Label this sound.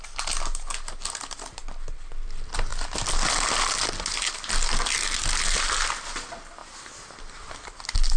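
card pack wrapper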